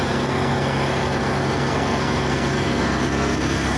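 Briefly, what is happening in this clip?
Vermeer BC1000XL wood chipper's engine running.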